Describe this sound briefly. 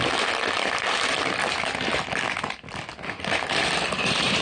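Thin clear plastic bag of Lego pieces crinkling and crackling as hands pull it open and shake it, with the small plastic bricks inside clicking against each other.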